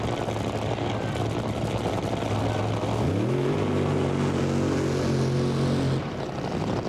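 A Top Fuel dragster's supercharged, nitromethane-burning V8 runs with a loud, rough rumble. About three seconds in it revs up sharply, holds a high steady note for about three seconds, then drops back.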